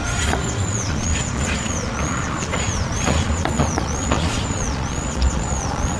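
Meat cleaver chopping chicken on a wooden cutting board: a few sharp chops, the loudest about halfway through. Behind it, a high call repeats about once a second.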